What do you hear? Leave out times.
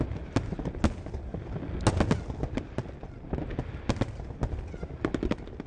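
Fireworks display.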